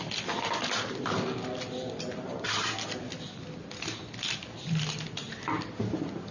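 Plastic 3x3 bubble puzzle cube being turned by hand: irregular clicks and clacks of its layers rotating, with a few sharper snaps.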